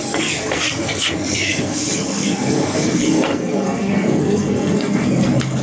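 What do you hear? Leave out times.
Metal spatula scraping and clanking against a steel wok as fried rice is stir-fried, with a few sharper knocks, over a steady hiss.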